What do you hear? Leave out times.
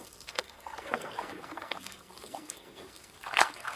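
Water splashing and rushing with wind noise and scattered small knocks, as around a small sailboat on the water.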